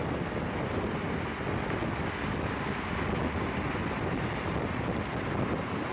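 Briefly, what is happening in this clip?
Lamborghini Huracán's V10 engine running as the car drives along at steady speed.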